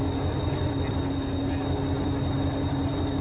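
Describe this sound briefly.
Stationary Class 201 'Hastings' diesel-electric multiple unit 1001 idling, its English Electric diesel engine giving a steady pulsing rumble and hum, with a thin high whine above it.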